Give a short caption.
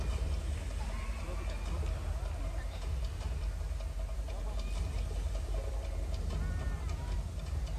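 Staged heavy rain pouring down onto a show pool: a steady, loud rushing with a deep rumble under it, and audience voices over it.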